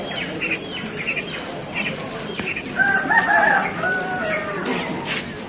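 A rooster crowing once, starting about two and a half seconds in and lasting about two seconds. Short high chirps from other birds come before it.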